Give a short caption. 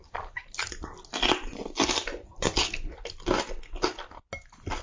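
Close-miked chewing of a spoonful of soy-marinated salmon and rice, with many quick wet smacks and clicks of the mouth.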